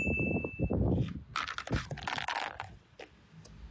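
Crunching and rustling noises, with a short bright ding sounding at the start for under a second.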